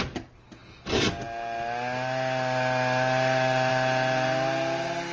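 A few short strokes of a file on a chainsaw chain. Then a Stihl chainsaw fitted with an Alaska mill runs steadily under load, ripping a plank lengthwise from a raw log. Its pitch sags a little near the end.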